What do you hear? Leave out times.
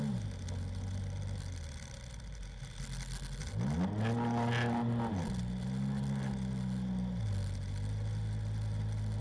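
Sea-Doo XP personal watercraft's two-stroke engine running at steady high throttle.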